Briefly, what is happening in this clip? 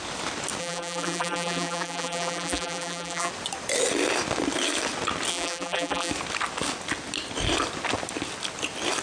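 Close-miked biting and chewing of a sour bilimbi (belimbing wuluh) fruit coated in chili sambal.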